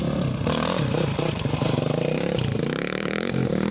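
Honda CRF450R dirt bike's single-cylinder four-stroke engine revving up and down as it is ridden.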